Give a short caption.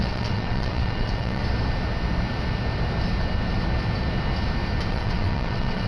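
Running noise of a JR Kyoto Line electric commuter train heard from inside the passenger car: a steady rumble of wheels and motors on the track.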